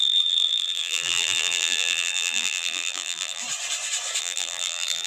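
A shrill whistle held steady for about a second and a half, then dropping to a lower, slightly falling note for about two seconds, over a constant hiss of crowd noise.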